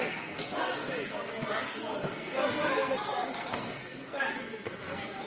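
A basketball bouncing on a gym floor, with a mix of voices from players and onlookers echoing through a large indoor gym.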